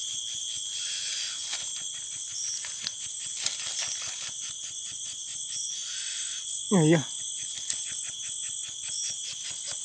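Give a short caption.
Steady night chorus of insects: a continuous high-pitched drone at two pitches with a fast pulsing beneath it, and a few short spoken words.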